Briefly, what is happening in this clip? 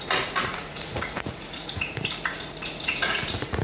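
Spoon stirring chopped garlic frying in oil in a nonstick pan: irregular scrapes and taps of the utensil against the pan over a faint sizzle.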